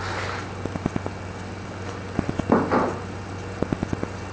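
A machine's running noise dies away at the start, leaving a low hum. Then come scattered light clicks and knocks, with a short sliding rub about three seconds in, as the table saw's rip fence is handled and slid along its aluminium rail.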